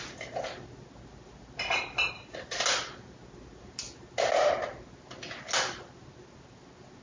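Painting supplies being picked through on a table: a run of light clacks and clinks, about six in all, the loudest a little past halfway.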